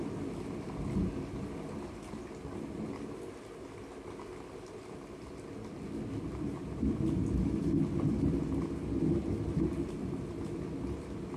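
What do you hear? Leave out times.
Steady rain with thunder.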